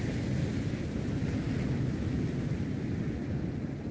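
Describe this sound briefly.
Sea waves breaking on the beach.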